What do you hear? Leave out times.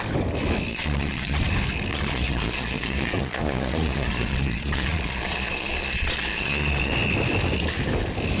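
Mountain bike riding fast down a dirt flow trail: wind buffeting the camera mic over the rolling of the knobby tyres on packed dirt. The bike gives frequent short knocks and rattles as it goes over bumps.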